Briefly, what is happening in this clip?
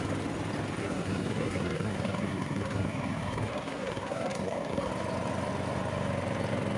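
Small engine of a homemade low-pressure-tyre swamp buggy running under load as it churns through bog, its pitch wavering a little.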